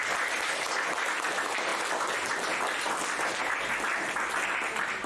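Audience applauding, a steady dense clatter of many hands clapping that fades away at the very end.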